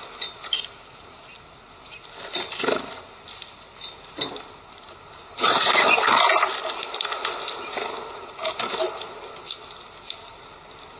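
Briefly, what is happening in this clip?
Eurasian bullfinches feeding at a seed tray: scattered sharp clicks and taps of beaks on sunflower seeds and the wooden platform.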